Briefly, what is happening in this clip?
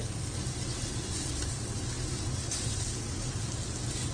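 Tied blocks of pork belly sizzling as they sear fat side down in an unoiled frying pan over high heat, with a few brief crackles.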